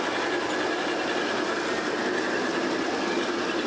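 G-scale model train running along its track: a steady whir of the electric motor and rolling wheels.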